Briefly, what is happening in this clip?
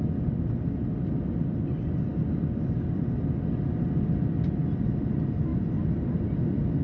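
Cabin noise of a Boeing 737-800 in flight shortly after takeoff: its CFM56-7B engines and the airflow make a steady, deep rush heard from inside the cabin.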